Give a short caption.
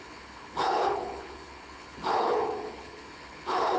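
A man breathing hard in time with T-bar row repetitions.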